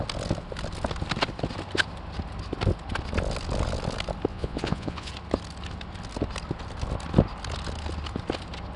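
Brush dabbing resin into wet chopped strand mat on a fiberglass mold: irregular light taps and clicks, several a second, with one sharper knock about six and a half seconds in. A low steady hum sits underneath.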